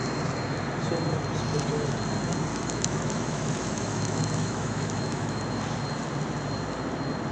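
Quinoa patty in a metal ring mould cooking in a hot non-stick frying pan: a steady, faint crackling sizzle with scattered small ticks, over a low steady hum.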